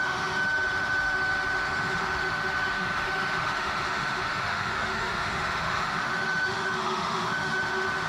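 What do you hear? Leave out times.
Router running steadily with an even whine, its bit surfacing a walnut slab with an epoxy inlay as it is flattened on a rail sled.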